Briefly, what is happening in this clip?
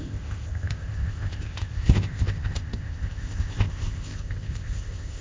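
Steady low rumble of a car driving over desert ground, heard from inside the cabin, with scattered small rattles and clicks of loose things.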